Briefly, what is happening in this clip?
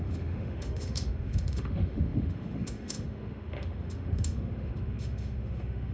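Knives cutting and peeling raw pumpkin by hand: irregular sharp clicks and snaps as the blades go through the rind, over a steady low rumble.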